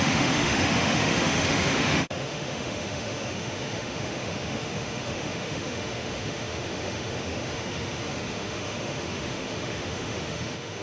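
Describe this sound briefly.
Waterfall in spate, a steady rush of falling and churning water; the river is high and fast after two days of rain.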